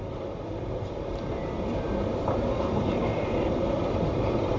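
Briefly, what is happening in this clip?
Steady low background noise of a large hall, slowly growing a little louder, with a few faint clicks.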